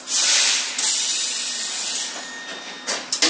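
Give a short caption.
Roslagsbanan commuter train doors closing.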